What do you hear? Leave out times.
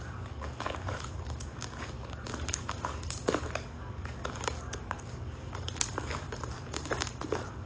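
Fluffy slime made from glue, shaving cream and borax being kneaded and stretched by hand, giving an irregular run of small squishy clicks and crackles.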